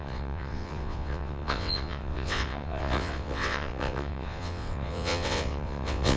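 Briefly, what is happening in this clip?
Footsteps on a grated walkway made of square openings: a run of irregular clicks and knocks over a steady low rumble.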